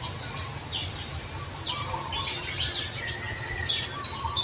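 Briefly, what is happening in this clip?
Many small birds chirping and twittering in quick, overlapping calls over a steady high insect drone, with a low rumble underneath.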